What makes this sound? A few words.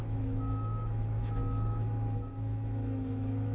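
backup alarm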